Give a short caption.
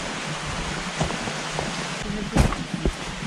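Footsteps on a dry-leaf-covered dirt forest trail: a handful of irregular steps.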